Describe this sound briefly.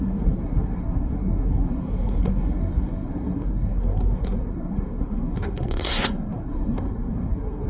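Light clicks of metal tweezers on a phone's frame and small parts.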